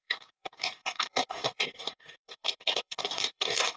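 Plastic ladder-lock buckles and clips clicking and rattling against each other while being handled in a small plastic bag, with rustling. The clicks come in a rapid, irregular clatter, busiest in the second half.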